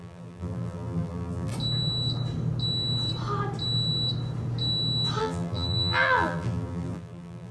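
A kitchen appliance beeping five times, about once a second, each a short high-pitched beep, over a steady low hum that starts about half a second in and stops near the end. A brief louder noise comes just after the last beep.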